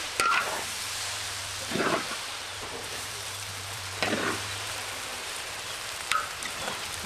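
Corn kernels and chopped green onions sizzling in a large wok. A metal spatula scrapes through them about five times, every second or two.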